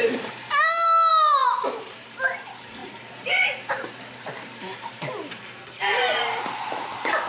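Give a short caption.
Kitchen tap running into a sink and splashing over plastic bowls and cups, under children's babble and squeals.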